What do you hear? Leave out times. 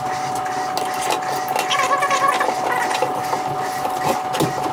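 Scattered light clicks and taps of hands fitting a fuel sump into the opening of a steel fuel tank, over a steady high-pitched hum.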